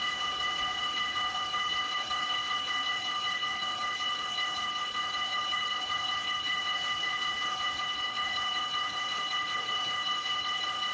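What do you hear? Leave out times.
Level-crossing bells of a Dutch automatic half-barrier crossing (AHOB) ringing steadily while the barriers are down.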